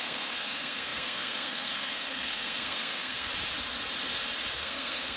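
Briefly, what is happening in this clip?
Steady hiss of steam escaping from standing 2-6-0 steam locomotive No. 89.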